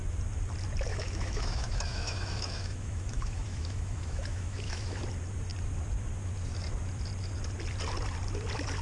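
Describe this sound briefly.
River water flowing steadily, with a low rumble of wind on the microphone.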